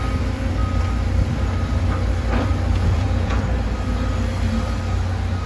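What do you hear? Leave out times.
Heavy diesel earthmoving machinery, excavators and dump trucks, running with a steady low rumble, while a backup alarm beeps in an even repeating pattern through most of the first two thirds. A few sharp knocks sound from the work.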